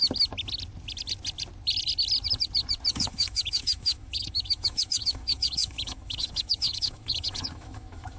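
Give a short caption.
Day-old wood duck ducklings peeping.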